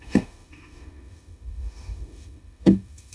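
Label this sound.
tool strikes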